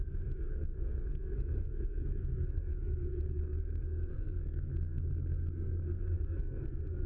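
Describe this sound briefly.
Ford 1997 F-350's 7.3L Power Stroke turbodiesel V8, fitted with a GTP38 turbo and Wicked Wheel 2 compressor wheel, heard from inside the cab at highway speed.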